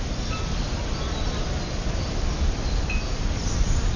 Le vieux fort de lîle Chausey face à la mer, Granville, France - 010 AMB ILE CHAUSEY MER CALME MAT DE BATEAU EN METAL OISEAUX GOELANDS INSECTES AVION MIX PRE 6 HAUN MBP 603 CARDIO ORTF -42LUFS